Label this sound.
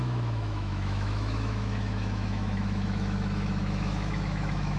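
car engine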